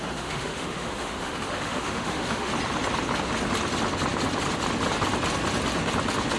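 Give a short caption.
Combine harvester running while harvesting soybeans.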